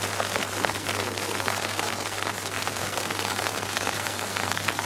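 Steady heavy rain falling on a wet asphalt road, an even hiss with a faint low hum underneath.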